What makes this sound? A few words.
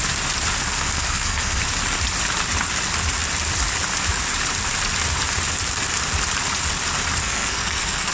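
rain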